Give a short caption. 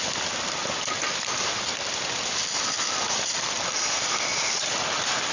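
Turkey skewers sizzling on a small charcoal grill, a steady faint hiss with occasional short clicks.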